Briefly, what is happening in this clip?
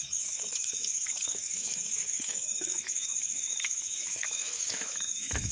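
Eating by hand from a steel plate: fingers mixing and scraping rice on the metal.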